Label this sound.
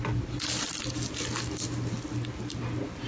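bubble wrap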